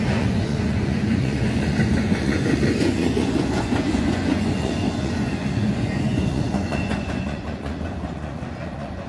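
Double-stack container well cars of a freight train rolling past, steel wheels clicking over the rail joints, the sound fading near the end as the last car goes by.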